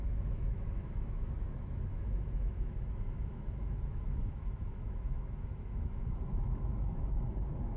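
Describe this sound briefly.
Steady low road and engine rumble of a car driving along a city street, heard from inside the cabin.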